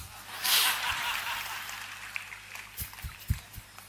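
Audience laughing, swelling about half a second in and dying away over the next couple of seconds; a few soft low thumps follow near the end.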